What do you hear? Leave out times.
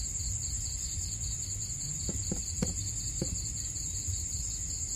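Night insects trilling without a break: one steady high-pitched trill over a lower, rapidly pulsing one.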